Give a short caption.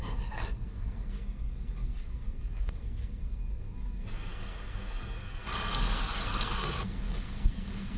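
Water from a handheld shower head spraying onto long wet hair over a salon shampoo basin.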